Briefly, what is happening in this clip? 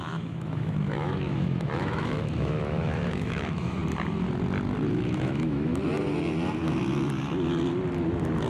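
Motocross bikes racing: several engines revving up and falling back as they ride through the track, the pitch rising and dropping over and over.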